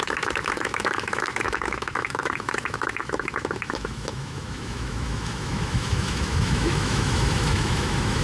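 Guests clapping, the applause thinning out and stopping about four seconds in; after that only a low rumble remains.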